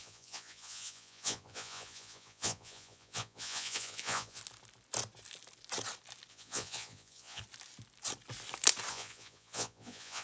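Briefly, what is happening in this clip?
Butter slime worked by hand, stretched, folded and squeezed, giving off irregular sizzly crackling and tearing sounds, with a few sharper pops among them.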